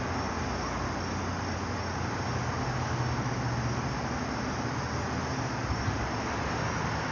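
Steady outdoor background noise with a low hum, and a light knock about five and a half seconds in.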